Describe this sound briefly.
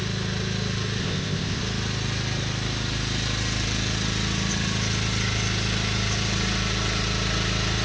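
John Deere riding lawn tractor's engine running steadily, growing louder as the tractor drives up close.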